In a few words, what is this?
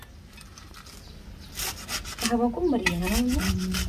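leaves rustling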